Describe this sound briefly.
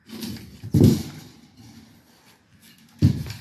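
Handling noise from a metal high-velocity floor fan being gripped and shifted: a series of knocks and rattles from its wire grille and frame.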